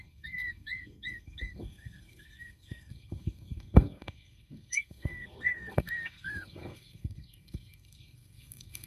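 Puppies whining: runs of short, high whimpers about three a second, one run at the start and another about four and a half seconds in. A single sharp knock sounds about three and a half seconds in.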